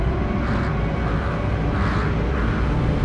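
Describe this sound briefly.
Steady low rumbling rush of air past a free-falling skydiver's pressure suit and body-mounted camera.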